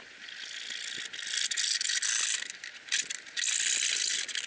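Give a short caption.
Scraping and squeaking of a PVC pipe elbow being worked onto a metal roof gutter outlet, in two long stretches.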